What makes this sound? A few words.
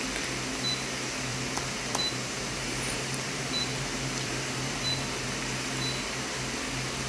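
copier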